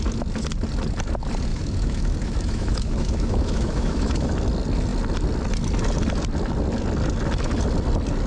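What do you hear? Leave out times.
Wind rushing over an action camera's microphone as a Scott Ransom mountain bike descends a dirt trail, with tyre noise and the bike rattling in many short knocks.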